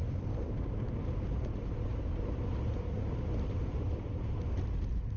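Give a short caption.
Loud, steady wind rumble on a GoPro's microphone as a road bike descends a mountain pass at speed.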